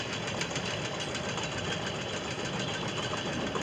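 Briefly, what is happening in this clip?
Chain-towing tug (toueur) hauling itself along the chain laid on the canal bed, its winding machinery and chain giving a steady mechanical clatter.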